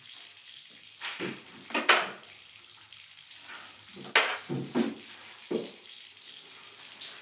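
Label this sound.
water tap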